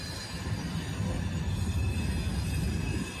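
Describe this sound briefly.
Freight cars of a potash train rolling across a steel rail bridge: a continuous low rumble of wheels on rail, with thin high-pitched wheel squeals coming and going.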